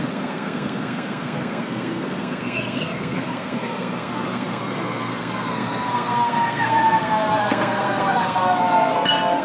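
Electric low-floor tram approaching and running past over a steady rumble, its motor whine growing louder and slowly falling in pitch. One sharp metallic clang with a brief ring near the end.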